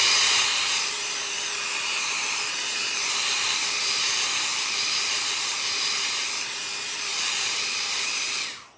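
Hairdryer blowing steadily, a rush of air with a faint steady hum under it, drying freshly applied leather colourant; it stops near the end.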